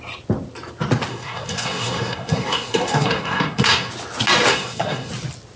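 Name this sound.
plastic bag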